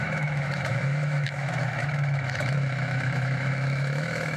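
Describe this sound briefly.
Royal Enfield Himalayan's single-cylinder engine running steadily on the move, with road and wind noise, heard from a camera mounted on the bike.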